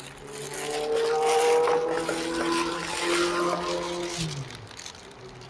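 A motor vehicle engine driving past. Its engine note swells to a peak about one and a half seconds in, then fades, dropping in pitch about halfway through.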